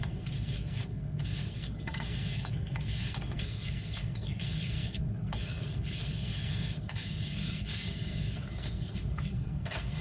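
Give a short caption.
Small foam roller rubbing resin into fiberglass mat, wetting it out, in short soft scratchy strokes over a steady low rumble.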